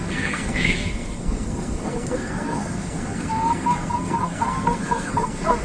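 Desi chickens clucking, with a run of quick clucks, about four a second, in the second half.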